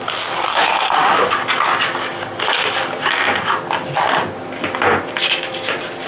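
Stiff clear plastic blister packaging crinkling and crackling irregularly as it is pulled apart by hand and a rubber pistol grip is taken out, with paper rustling near the end.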